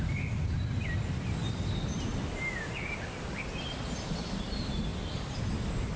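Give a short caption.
Small birds chirping, a scattered string of short chirps gliding up and down in pitch, over a steady low rushing noise.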